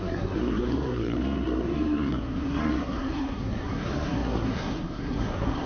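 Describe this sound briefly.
KTM 450 SX-F four-stroke single-cylinder motocross engine heard on board while riding through deep sand, its revs rising and falling again and again as the throttle is worked over the holes.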